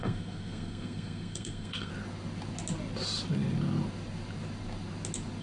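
A few sparse, sharp clicks of computer keyboard keys, spread out rather than fast typing, over a faint steady low hum, with a brief low murmur about halfway through.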